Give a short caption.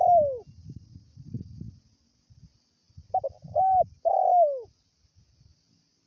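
Spotted dove (tekukur) singing.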